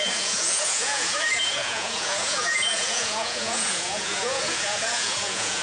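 Radio-controlled buggies running on a dirt track, with short high whines coming and going every second or so, over a steady background of many people talking in the hall.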